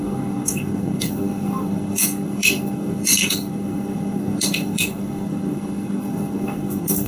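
Metal spoon and fork clinking against a ceramic plate while stirring fried rice: scattered light clinks, a few at a time, over a faint steady hum.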